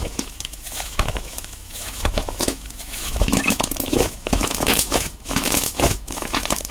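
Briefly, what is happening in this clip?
Slime being squished and pressed by hand, giving a dense, irregular run of crackling and popping clicks.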